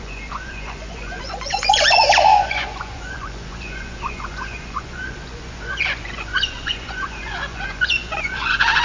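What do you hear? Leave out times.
Oropendolas calling.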